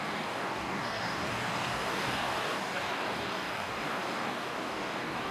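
Steady rushing roar of distant city traffic, swelling slightly about two seconds in.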